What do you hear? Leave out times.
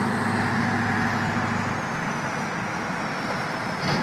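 Steady noise of dense road traffic on multi-lane city highways, with the low drone of vehicle engines underneath.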